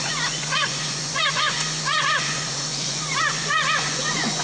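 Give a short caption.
Birds squawking.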